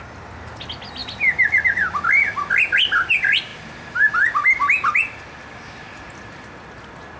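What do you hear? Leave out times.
White-rumped shama singing: three quick runs of sharp, slurred whistled notes.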